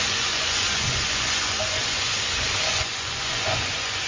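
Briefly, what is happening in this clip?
Diced bell peppers and onion sizzling as they sauté in a hot frying pan, a steady frying hiss, while a silicone spatula stirs them with a few light scrapes and taps.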